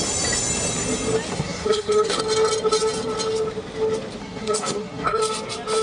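A tram running on street track, with a rumble throughout. From about one and a half seconds in, a steady tone comes in that breaks off and returns several times, along with sharp clicks and rattles.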